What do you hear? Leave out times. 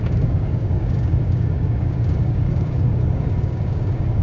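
Semi truck's diesel engine running steadily at low speed, heard from inside the cab, with tyre noise from a dirt road and a few brief rattles.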